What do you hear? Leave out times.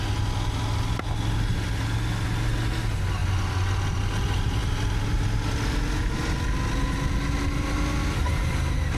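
Royal Enfield Continental GT 650's parallel-twin engine running as the motorcycle rides off, with a strong steady low drone and a pitch that slowly climbs as it gathers speed.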